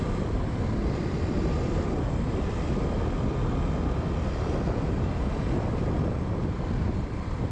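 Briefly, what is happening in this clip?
Trail motorcycle's engine running steadily as it is ridden along a rough dirt track, mixed with a heavy low rumble of wind on the microphone.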